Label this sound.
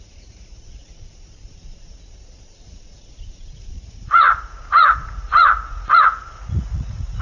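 waterfall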